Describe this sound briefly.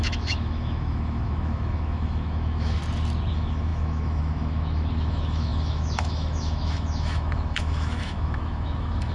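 Small birds chirping on and off over a steady low rumble.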